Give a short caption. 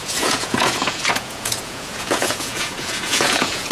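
Paper sticker sheets being handled and moved about.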